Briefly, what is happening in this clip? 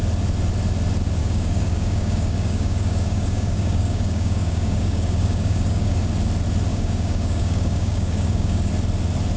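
Zenith CH701 light aircraft's engine and propeller running steadily in flight, a low, even drone heard from inside the cabin.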